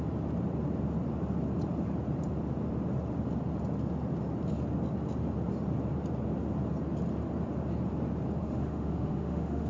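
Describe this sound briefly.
Steady jet airliner cabin noise in flight: the even, low drone of engines and rushing air inside a Boeing 737 cabin.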